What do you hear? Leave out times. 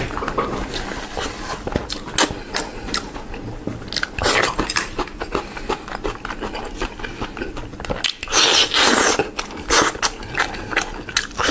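A man chewing a mouthful of braised pork belly close to the microphone: a continuous run of wet mouth clicks and chewing sounds, with several louder bursts along the way.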